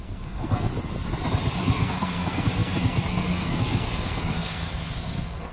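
ScotRail Class 170 Turbostar diesel multiple unit passing close by. Its engine holds a steady low note over the continuous rumble and clatter of wheels on the rails.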